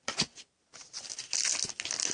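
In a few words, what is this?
card pack wrapper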